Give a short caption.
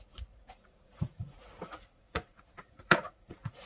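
Liquid dye squirted from a plastic squeeze bottle onto blocks of gym chalk: scattered short, wet squishes and squirts at irregular intervals, a few louder than the rest.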